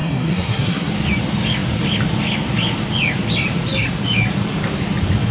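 A small bird chirping a quick run of about ten short, high notes, some dropping in pitch, over a steady low background rumble.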